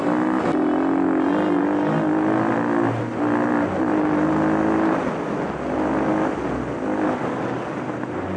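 Kawasaki KLX250S single-cylinder four-stroke engine running under way on a dirt trail, its pitch stepping up and down with throttle and gear changes.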